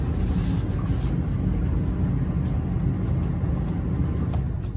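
Hands rubbing and shifting over paper and a wooden board, a soft scuffing with a few light clicks near the end, over a steady low rumble.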